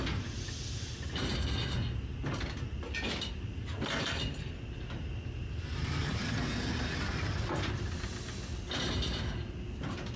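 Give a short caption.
Alloyd Brands Aergo 8 Duo rotary blister sealer running.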